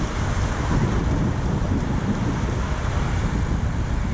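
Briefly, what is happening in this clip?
Wind buffeting the microphone of a helmet-mounted GoPro while cycling: a steady low rumble with no horn blasts.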